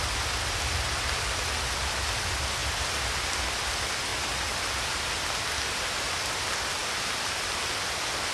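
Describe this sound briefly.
Steady, even hiss of a rain-like noise bed.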